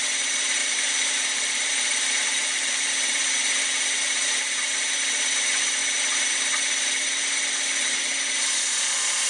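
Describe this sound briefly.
Electric motor and belt-drive spindle of a PM-727M benchtop mill running steadily at a little over 1,000 rpm, a steady whine with hiss.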